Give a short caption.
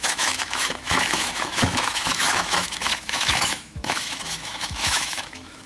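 Stiff brown wrapping paper crinkling and rustling as it is handled and pulled open around new clutch packs, with a few short clicks.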